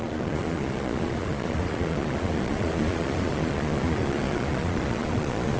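Rough winter sea surging and breaking against a rocky tetrapod breakwater: a steady rush of surf with no let-up.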